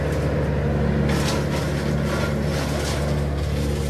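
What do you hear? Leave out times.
Steady engine and road noise inside a moving police car, a constant low hum with occasional brief rattles.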